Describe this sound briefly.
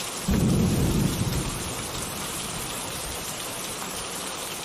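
Steady rain with rolling thunder.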